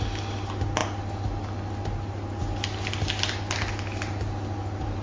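Soft squishes and scattered light clicks of a plastic piping bag being squeezed as madeleine batter is piped into a silicone mould, over a steady low hum.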